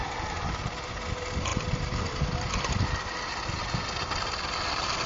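Fisher-Price battery-powered toy RC buggy driving on asphalt: its small electric motor whirs and its plastic wheels roll and grind on the rough surface, growing louder as the car comes up close, over a low, uneven rumble.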